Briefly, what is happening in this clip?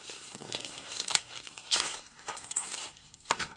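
Metal jewelry chains and pendants clinking and jingling as a tangle of necklaces is lifted and pulled apart by hand.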